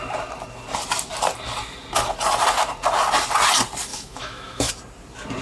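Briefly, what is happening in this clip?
Cardboard box and foam packing being handled as a box is unpacked.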